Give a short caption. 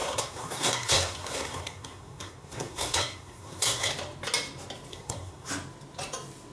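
Thin aluminium parts of a Trangia 25 cookset being handled and fitted together as the gas burner goes into the stove's windshield holder: repeated light clinks and knocks of metal on metal and on the table.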